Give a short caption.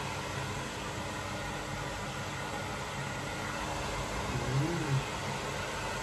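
Handheld hair dryer running steadily, a continuous rush of air with a faint steady hum, blowing on a small dog's wet coat to dry it after a bath.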